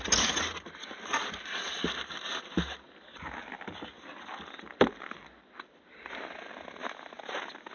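Footsteps and handling noise in very cold, packed snow: irregular crunching and rustling, louder at first and fainter near the end, with a single sharp knock about four and a half seconds in.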